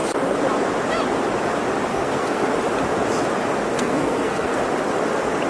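Steady rush of river water, with a few faint small clicks over it.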